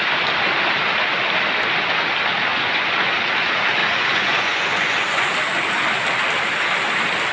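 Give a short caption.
Steady rain falling on wet ground and plants, an even hiss that does not let up.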